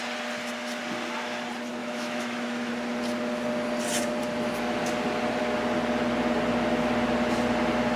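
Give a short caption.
Steady machine hum at a constant pitch, like a running fan or small electric motor.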